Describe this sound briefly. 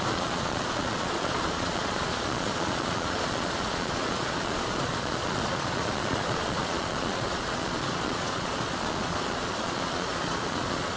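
Heavy thunderstorm rain falling steadily: an even, unbroken hiss of downpour.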